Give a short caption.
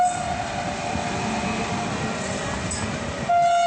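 Indian Railways electric locomotive sounding its horn.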